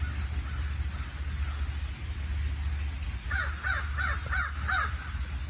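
A bird calling five short times in quick succession, about three and a half seconds in, over a steady low rumble.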